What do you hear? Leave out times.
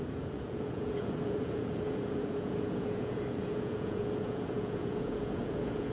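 Steady low mechanical rumble with one constant humming tone, unchanging throughout, with a few faint clicks.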